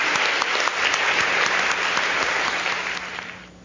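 A large audience of schoolchildren clapping together, the applause dying away about three and a half seconds in.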